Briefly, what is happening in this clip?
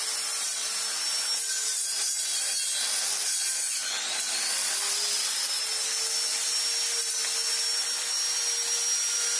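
Homemade electric pole saw switching on and running, cutting into tree branches: its motor whine sags as the blade bites into the wood and climbs back up again, several times over.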